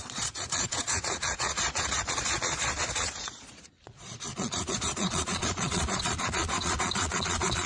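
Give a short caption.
Folding pruning saw cutting through a dead branch: quick, rasping back-and-forth strokes in two long bouts.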